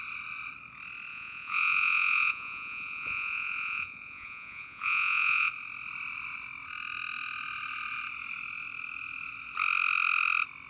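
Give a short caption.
Frogs calling in a chorus after rain.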